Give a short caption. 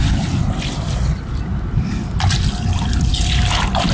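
Water trickling and splashing from a plastic pipe into a shallow pool in a flooded field, with irregular splashes as wet grass and mud are handled in the water.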